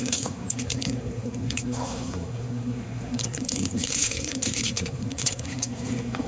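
Soft, scattered ticks and rustles as kosher salt is sprinkled over oiled zucchini and yellow squash slices on a lined sheet pan and the slices are shifted by hand. A faint steady hum runs underneath.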